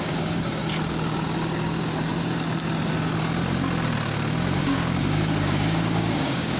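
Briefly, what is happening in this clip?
JCB backhoe loader's diesel engine running steadily as the machine digs soil.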